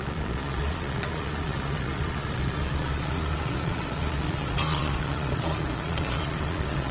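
A steady low rumble with a few light clicks and scrapes of a metal spatula against an aluminium wok as thick sambal sauce is stirred, the sharpest click about four and a half seconds in.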